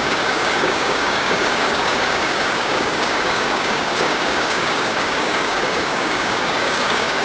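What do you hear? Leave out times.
Steady rain falling on leafy foliage, a dense, even hiss of drops.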